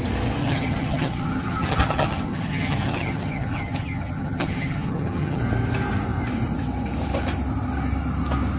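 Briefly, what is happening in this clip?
Insects trilling steadily at a high, even pitch, with a low hum beneath and a few faint clicks.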